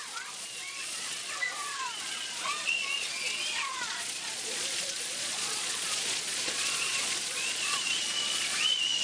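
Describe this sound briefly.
Children's voices shouting and squealing over the steady hiss and splashing of water jets at a splash pad.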